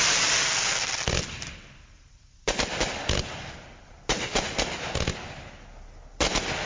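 A 500-gram consumer fireworks cake firing its shots: loud hissing at the start, then about four clusters of sharp bangs, roughly one every second and a half, with hissing between them.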